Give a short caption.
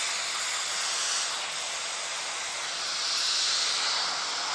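Vacuum cleaner running with a steady rushing whoosh that swells and eases several times, with a faint steady whine under it.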